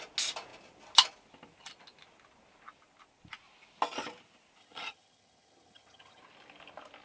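A small steel wood stove's door is shut with a scrape and a sharp metal clank about a second in, followed by light clicks. About four seconds in a drink can is cracked open, and near the end the drink is poured into a small metal cup with a faint steady trickle.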